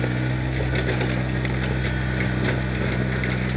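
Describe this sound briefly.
Kubota BX subcompact tractor's three-cylinder diesel engine running steadily under load, driving a 52-inch chain-drive rotary tiller through the soil. The steady drone slowly fades as the tractor moves away.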